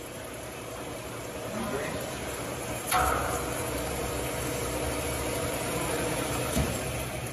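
FMB Titan GV metal-cutting band saw with a steady machine hum and low rumble. A sharp clunk comes about two and a half seconds in, after which the rumble is louder, and a smaller knock comes near the end.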